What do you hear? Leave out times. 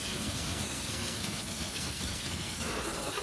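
High-pressure washer jet spraying water onto a car's body panels: a steady hiss of spray with water spattering off the paintwork.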